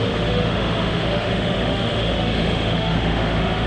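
Heavy-haul transport rig running steadily as it slowly moves the transformer trailer: a constant low diesel drone under an even hiss.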